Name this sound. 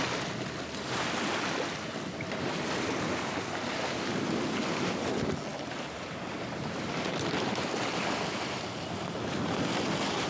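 ocean waves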